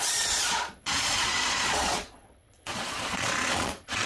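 Cordless power drill boring holes through a plastic electrical enclosure, running in bursts of about a second with short stops between, then a brief burst near the end.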